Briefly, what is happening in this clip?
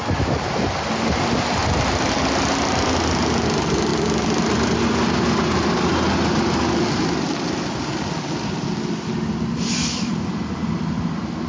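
Autocar ACX Heil front-loader garbage truck running on natural gas as it drives past: its engine grows louder as it goes by and fades as it pulls away.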